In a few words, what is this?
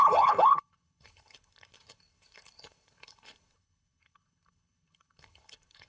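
zebra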